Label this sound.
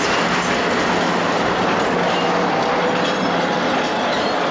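freight train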